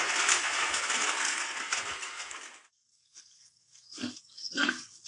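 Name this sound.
pig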